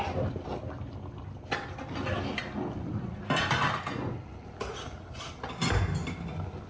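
Long metal ladle stirring thick soup in a large aluminium pot, scraping and knocking against the pot's sides with a sharper clink every couple of seconds.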